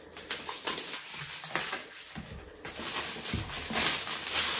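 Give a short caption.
Clear plastic shrink-wrap being peeled and torn off a cardboard product box, crackling and rustling irregularly.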